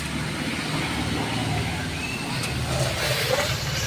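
Sugar syrup boiling in a metal kadai over a lit stove: a steady low rumble with a light bubbling crackle, and a few faint clicks from the steel ladle.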